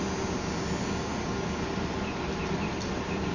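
Steady room hum and hiss of air-handling equipment in a classroom, with a few faint ticks past the middle.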